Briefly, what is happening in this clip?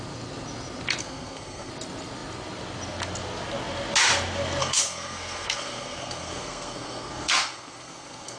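Cutaway engine model with its gearbox turning, giving a faint steady hum broken by sharp, irregular metallic clacks, about fifteen in all.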